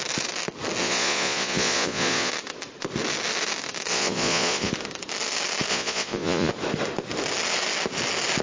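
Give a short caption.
Aerial fireworks bursting overhead in a dense, continuous crackle of sharp pops.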